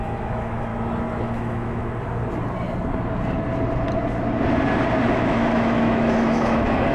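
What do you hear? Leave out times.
Running sound of a Tokyu 5050 series 4000-subseries train heard from inside the car: a continuous rumble of wheels on rail with steady motor tones.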